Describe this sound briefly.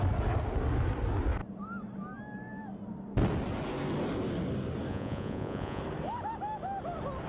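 Fighter jets making low, fast passes.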